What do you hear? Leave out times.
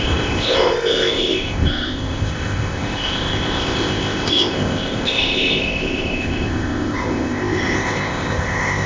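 Ride on a two-wheeler through city traffic: a steady engine and road rumble, with vehicle horns honking briefly several times.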